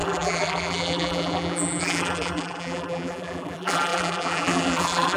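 Reverberant sports-hall sound of a badminton court: sneakers squeaking on the floor among distant voices. The noise jumps up suddenly about three and a half seconds in.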